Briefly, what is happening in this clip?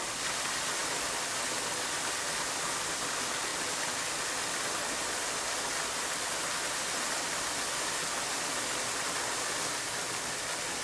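Fountain water jets and a falling curtain of water splashing steadily into a shallow basin, a dense even hiss of splashing water.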